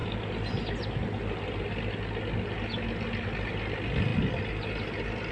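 An engine running steadily with a constant low drone, and a brief louder low rumble about three and a half seconds in.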